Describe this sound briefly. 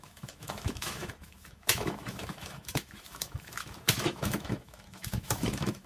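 A small dog scrabbling about inside a plastic bin of wrapping paper rolls: paper crinkling and rustling, with irregular knocks and scrapes on the plastic.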